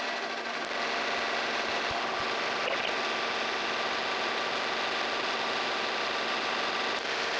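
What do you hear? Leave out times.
Horizontal boring mill running a facing cut across a steam locomotive stoker engine's cylinder head.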